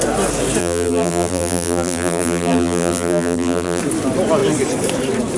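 Many men talking at once in a crowd, an unbroken murmur of overlapping voices with no single clear speaker.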